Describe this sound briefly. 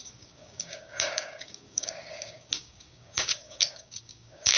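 Hands working open the plastic cap and seal of a tube of hand cream: scattered clicks and scraping.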